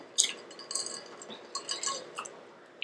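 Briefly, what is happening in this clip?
Sips and swallows from a glass of ice water, with small clinks of ice against the glass and scattered soft clicks.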